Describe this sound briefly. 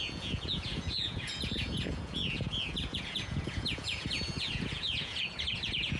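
A colony of purple martins chirping and chattering without pause, a dense stream of quick falling chirps, with gusts of wind rumbling on the microphone.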